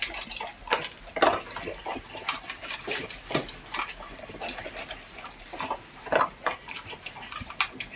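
Two flat-coated retrievers eating from stainless steel bowls: rapid, irregular crunching and clicking of chewing and of muzzles against the metal bowls, several sounds a second.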